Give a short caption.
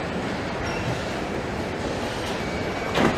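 Steady background noise of a car assembly hall.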